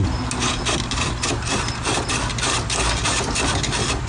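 Light irregular clicks and rubbing from a car power antenna assembly handled by hand: its mast and gear mechanism being moved on a wooden bench.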